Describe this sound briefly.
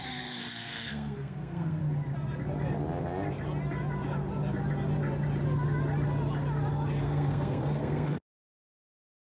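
Drag-racing cars running at full throttle, engine pitch climbing through the gears and dropping at each shift, repeated several times.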